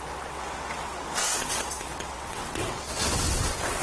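Steady hiss of microphone and recording noise, with a brief rustling burst about one and a half seconds in and a louder rumbling rustle near the end.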